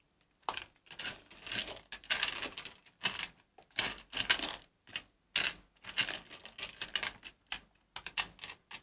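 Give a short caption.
Cat litter pellets poured from a bag into a plastic litter tray, clattering in long runs along with the rustle of the bag.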